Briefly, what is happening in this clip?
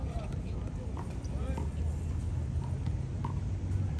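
Outdoor court ambience: indistinct distant voices over a low steady rumble, with scattered short knocks.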